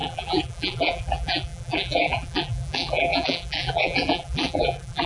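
Small bits of dry hickory wood being broken off a larger piece: a faint run of irregular crackles and snaps.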